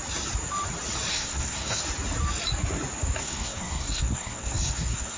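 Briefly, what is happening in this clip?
Steady high-pitched drone of insects, with scattered low thumps and rustles.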